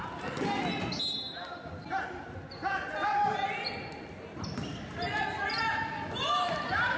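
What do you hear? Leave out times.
A basketball being dribbled on a gym's hardwood floor, with a few short high sneaker squeaks, under the voices of players, coaches and spectators in a large gymnasium.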